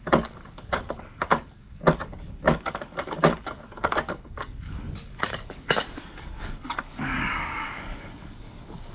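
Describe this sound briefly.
A hand ratchet clicking in short, irregular strokes, about a dozen sharp metal clicks, as rear axle hardware on a motorcycle is tightened.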